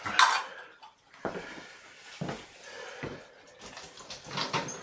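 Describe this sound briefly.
A metal spoon clinking and scraping against a small plate as they are handled, with scattered knocks.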